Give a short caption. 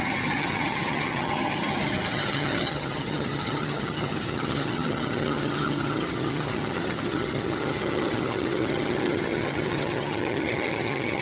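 Kubota rice combine harvesters running steadily under load while cutting and threshing rice: a loud, continuous din of diesel engine and threshing machinery.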